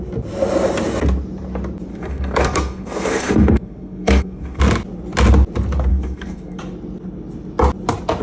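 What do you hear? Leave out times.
Clear plastic storage bins handled on a wooden counter, and eggs set one by one into plastic egg trays, each landing with a light click of shell on plastic.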